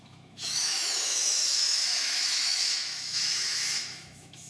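Helium hissing from a gas cylinder's valve into a balloon as it is filled: a long burst starting about half a second in, a short dip, then a second burst that stops about four seconds in.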